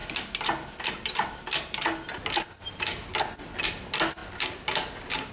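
Engine crane and the door hanging from it being worked: repeated sharp metallic clicks and short squeaks, about two a second, turning into a quicker run of light ticks near the end.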